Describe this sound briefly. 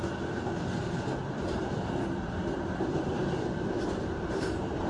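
Passenger train running along the track, a steady rumble of wheels on rails.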